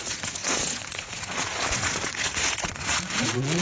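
Cellophane gift wrapping and plastic packaging crinkling and rustling as they are handled, with irregular crackles. Near the end, a person's drawn-out vocal exclamation rises and then falls in pitch.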